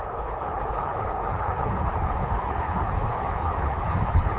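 San Diego Trolley electric light-rail train passing, a steady rumble of wheels on the rails with a faint high whine over it.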